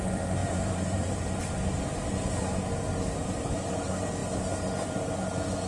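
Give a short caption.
Kubota DC-70 combine harvester's diesel engine running steadily under load while it cuts rice, a constant hum.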